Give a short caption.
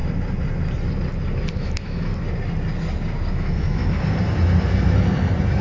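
LiAZ-5292.22 city bus running, its engine and road noise heard as a steady low rumble from inside the passenger cabin.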